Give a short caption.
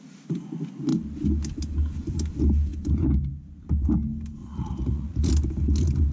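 Small metal bolts and washers clinking in a parts tray.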